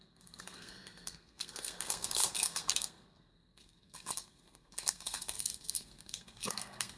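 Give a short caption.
Foil Yu-Gi-Oh! booster pack crinkling and being torn open by hand, in two spells of crackly rustling with a short lull between them.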